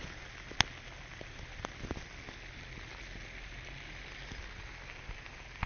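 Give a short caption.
Steady rain pattering, with a few sharp drop ticks scattered through it.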